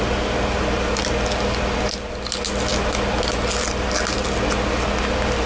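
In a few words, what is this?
wax paper wrapper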